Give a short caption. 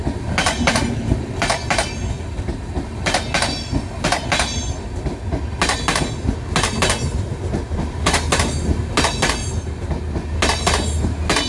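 Passenger coaches of a train rolling past close by, their wheels clacking over rail joints. The clacks come again and again, often in quick pairs, over a steady low rumble.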